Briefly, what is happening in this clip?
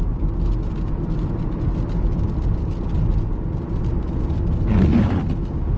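Steady low rumble of a car on the move, engine and road noise with a faint hum.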